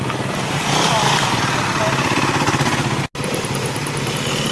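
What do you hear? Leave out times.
Off-road dirt bike engines revving hard and falling back, the pitch rising and dropping repeatedly as the bikes pick their way over forest trail.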